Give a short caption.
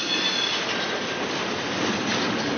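Double-stack intermodal well cars of a long freight train rolling past close by: a steady loud rumble with wheels clicking over the rail joints and brief high squeals now and then.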